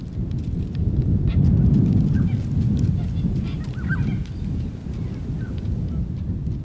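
Birds calling in short scattered chirps over a steady low rumble, with one fuller call near the end.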